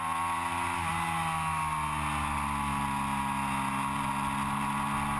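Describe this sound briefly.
Triumph Daytona 675's three-cylinder engine, fitted with an Arrow exhaust, running hard on track and heard from a camera mounted on the bike. Its pitch climbs and falls through the corners, and it jumps abruptly at gear changes.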